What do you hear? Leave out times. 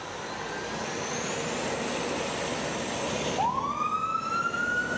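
Fire engine's diesel engine running and pulling away.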